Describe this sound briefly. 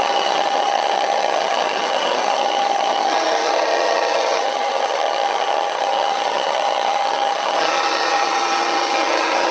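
MTH O gauge model diesel locomotives running on three-rail track, with a steady whirring hum from the motors and wheels.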